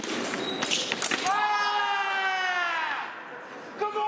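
A sabre fencing exchange: sharp clicks and thumps of blades meeting and feet stamping on the piste in the first second and a half, then one long, slightly falling yell from a man as the touch lands.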